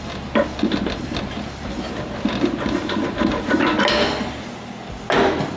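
Metal clinks and rattles as a Harley-Davidson touring bike's steel front axle is turned with a socket tool and slid out of the fork leg and wheel hub, with one sharp clank near the end.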